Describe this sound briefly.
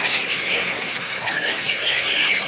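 Many caged birds chirping together: a dense, overlapping chorus of short high chirps and quick rising and falling calls.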